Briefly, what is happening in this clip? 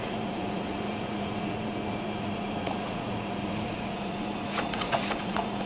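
Scattered sharp computer mouse and keyboard clicks, about twenty spread irregularly, over a steady electrical hum from the recording setup.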